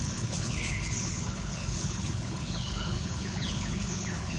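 Repeated high whistled bird calls, each a quick downward slide settling into a held note, over a steady low rumble.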